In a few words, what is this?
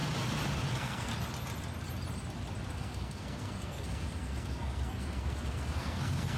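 roller coaster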